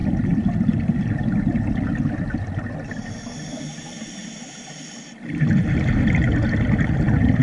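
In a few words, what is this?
scuba regulator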